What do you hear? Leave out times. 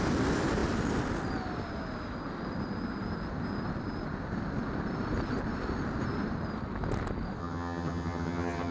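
Bixler 2 RC plane's electric motor and propeller, heard from the onboard camera with wind rushing over the airframe.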